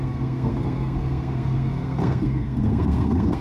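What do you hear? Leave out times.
Dennis Elite 6 refuse truck's diesel engine running steadily at the kerb while its rear bin lift tips wheelie bins, with scattered knocks and clatters of the plastic bins against the lift and body.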